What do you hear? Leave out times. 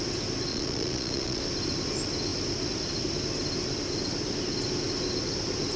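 Steady insect chorus of crickets and similar insects: a continuous high buzz with a faint, evenly pulsed chirping under it. A low steady hum runs underneath.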